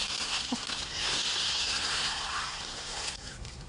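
Dry leaf litter and grass rustling and crackling under quick movement, full of small snapping crackles. It stops abruptly a little over three seconds in.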